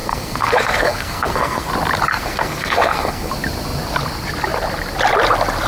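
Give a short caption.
Light splashing and sloshing of shallow water, mixed with handling noises.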